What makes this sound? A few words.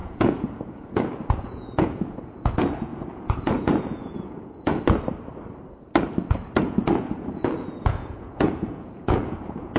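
fireworks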